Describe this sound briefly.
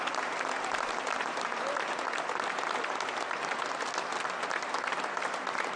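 Crowd applauding: many hands clapping in a dense, steady patter.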